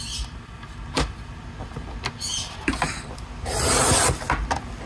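Sliding paper trimmer cutting paper: a sharp click about a second in, a few light knocks, then the blade slider rasping along the cut for under a second near the end, followed by another sharp click.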